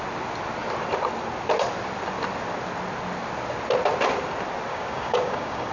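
Steady rush of wind and road noise from a bicycle ride, broken by sharp knocks and rattles: a couple after about a second, a quick run of three about three and a half seconds in, and one more a second later.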